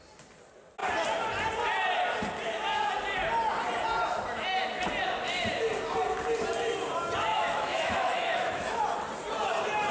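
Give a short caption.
A round-end signal in a kickboxing ring.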